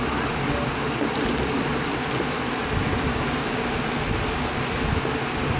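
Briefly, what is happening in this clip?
Steady rushing road noise from riding in a group of road bikes at about 25–30 km/h: wind and tyres on asphalt.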